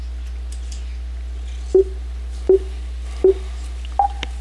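Chess.com Puzzle Rush start countdown: three short, identical beeps about three quarters of a second apart, then a single higher beep that signals the first puzzle has begun.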